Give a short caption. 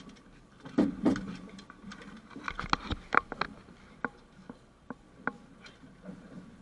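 Irregular sharp knocks and clatter from a catch and tackle being handled aboard a small fishing boat, over a low steady rumble.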